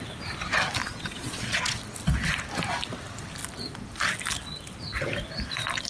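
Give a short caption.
A hand squeezing and kneading raw chicken pieces in a thick marinade of flour, cornflour and spices in a bowl: faint, irregular wet squelches and smacks.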